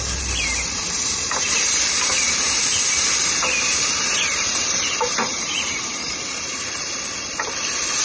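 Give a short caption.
Tomato sauce sizzling in a frying pan on a camp stove, with a wooden spoon scraping and knocking against the pan as it is stirred, in a few clusters of clicks.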